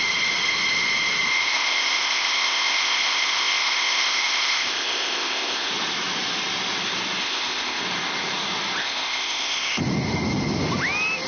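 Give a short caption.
F-16 fighter jet engines running on the flight line: a loud, steady turbine whine with a rushing roar under it. The sound changes abruptly several times as different jets are heard.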